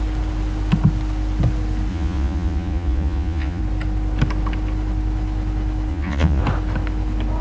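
A few scattered computer clicks from mouse and keyboard use, over a steady electrical hum and background noise.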